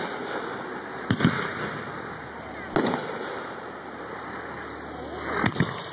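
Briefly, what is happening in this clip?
Aerial firework mortar shells bursting.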